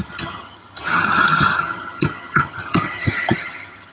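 Sharp clicks of a computer keyboard and mouse, two near the start and about five more over the second half, with a short soft rush of noise about one to two seconds in.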